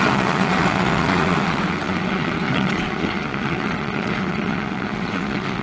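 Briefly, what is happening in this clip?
Valtra tractor's diesel engine working steadily under load as it pulls a four-furrow plough through the soil. It gets gradually louder.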